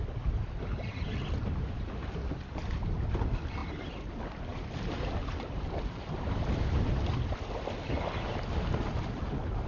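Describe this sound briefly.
Strong wind buffeting the microphone in a heavy, uneven rumble, over choppy sea water splashing around a small boat.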